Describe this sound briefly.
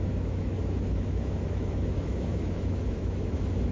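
Steady low rumble of a car driving at road speed, heard from inside the cabin: tyre, road and engine noise.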